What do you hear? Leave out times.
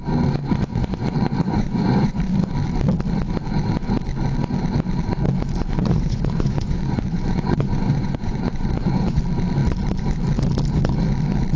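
Mountain bike rolling slowly down a rough forest singletrack, heard through a camera mounted on the bike: a steady, dense rumble and rattle from the tyres, frame and camera mount jolting over roots and rocks.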